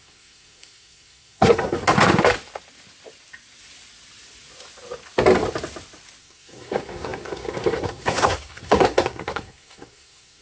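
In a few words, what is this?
bamboo poles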